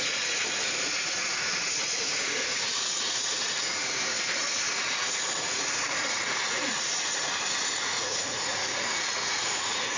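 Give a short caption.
A steady hum with a few held tones.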